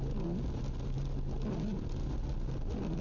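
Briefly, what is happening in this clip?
Ford Puma heard from inside the cabin, its engine running steadily at road speed with tyres hissing on a rain-soaked road.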